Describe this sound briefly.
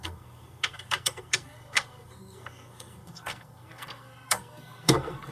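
Metal hex key clicking and scraping against a screw head and the printer's metal parts as a screw is worked loose: a quick run of sharp light clicks, a few scattered ticks.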